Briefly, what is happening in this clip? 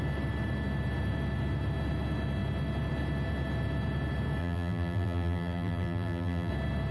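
Helicopter in flight heard from inside the passenger cabin: the steady drone of rotor and turbine engine, a deep hum with several constant high whining tones over it.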